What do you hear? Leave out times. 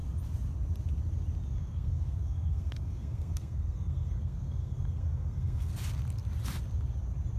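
A steady high-pitched insect drone over a constant low rumble.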